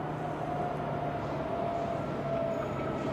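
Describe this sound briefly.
Diesel freight train hauled by LPD class locomotive LPD 0002 approaching, growing steadily louder.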